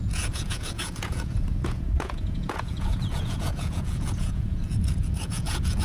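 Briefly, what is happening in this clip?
Large knife sawing through a stingray's skin and flesh in repeated rasping strokes, with several sharp knocks of the blade on wood.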